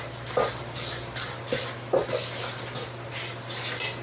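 Fork stirring wet biscuit dough in a stainless steel mixing bowl: soft, repeated scraping strokes with a few light clicks of the fork against the metal.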